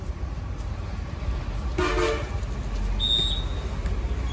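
A short horn blast about two seconds in, followed a second later by a brief high thin whistle tone, over a steady low rumble.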